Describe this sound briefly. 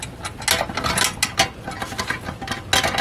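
Small metal and plastic toy parts being handled: sharp clicks and clinks of wheels, a screwdriver and the pressed-steel body of a toy tractor being fitted together.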